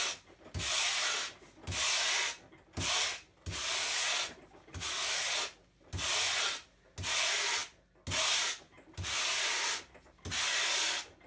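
Wire brush raked hard along a board of pink insulation foam, digging into it to carve a weathered wood grain: about ten long scraping strokes, roughly one a second, each starting with a short low knock as the brush lands.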